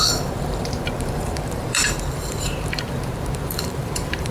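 A spoon scraping and tapping chopped chillies out of a small ceramic bowl: a light ringing clink just after the start and a sharper click about two seconds in, with faint ticks between.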